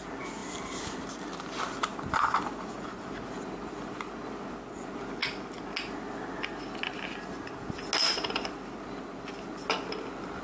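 Hard plastic toy egg capsule being pulled open and handled: a sharp plastic snap about two seconds in, then scattered clicks and clacks of the plastic halves and a small toy figure. Another loud clack comes just past the middle.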